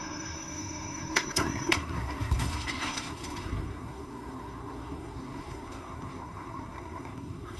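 iFetch automatic ball launcher running with a steady hum, with three sharp clacks about one and a half seconds in as it fires a tennis ball.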